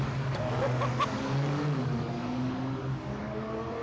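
Ferrari sports cars driving past one after another, their engines running with the pitch rising and falling as they come through. Two short sharp clicks sound about half a second and a second in.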